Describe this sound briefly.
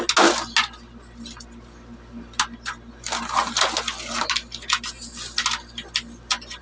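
Scattered clicks, knocks and short scrapes of hard plastic as a toy gel blaster and its parts are lifted out of a styrofoam packaging tray and handled.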